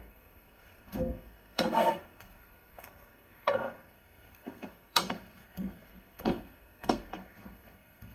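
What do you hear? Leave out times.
Slotted metal spatula tapping and scraping against a ridged grill pan while it moves and presses a bread slice.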